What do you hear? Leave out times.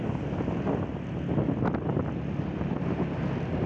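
Steady noise of road traffic and engines heard from a moving vehicle on a busy road, with wind on the microphone.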